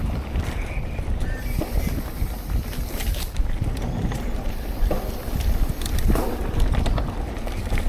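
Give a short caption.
Mountain bike riding fast down a dirt trail: wind buffeting the microphone, and the tyres and frame rattling and knocking over bumps and roots.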